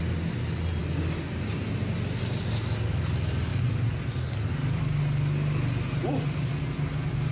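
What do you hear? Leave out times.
A motor vehicle engine running close by, its low hum shifting in pitch.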